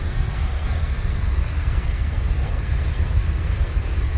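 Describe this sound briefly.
Wind buffeting the microphone: a steady, fluttering low rumble with a light hiss over it.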